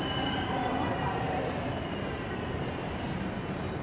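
Seoul Subway Line 5 train running: a steady rumble with thin, high-pitched wheel squeals that each hold for a couple of seconds.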